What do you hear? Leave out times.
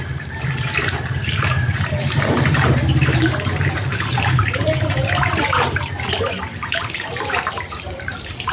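Water running from a faucet into a sink during handwashing.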